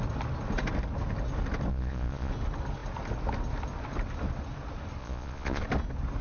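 Road noise inside a moving car: a steady low rumble of the tyres on a rough road, with a few knocks and jolts, the strongest pair about five and a half seconds in.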